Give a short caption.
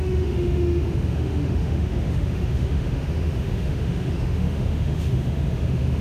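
Cabin of a 2010 New Flyer D35LFR diesel city bus under way: a steady low engine drone with road noise.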